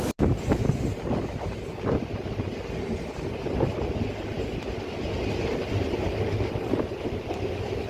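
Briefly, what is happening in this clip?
Indian Railways LHB passenger coaches passing close at speed, their wheels rumbling and clattering over the rail joints, with sharp clicks now and then.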